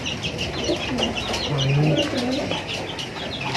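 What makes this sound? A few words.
pigeon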